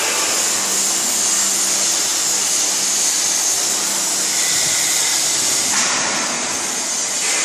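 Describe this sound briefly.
Steady machinery noise in a steel-fabrication workshop: a loud continuous hiss over a steady low hum.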